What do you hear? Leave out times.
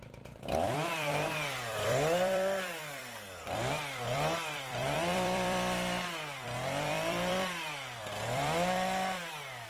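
A gasoline chainsaw cutting fallen red pine branches.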